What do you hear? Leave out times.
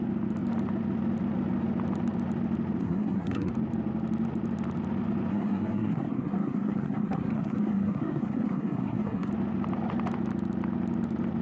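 Harley-Davidson motorcycle's V-twin engine running steadily at low speed, heard from the handlebars while riding over a gravel track, with scattered clicks and rattles.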